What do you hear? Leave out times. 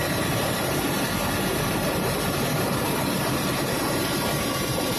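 DZ70 twin-screw snack extruder line running: a steady machine hum and hiss with a few faint, steady high tones.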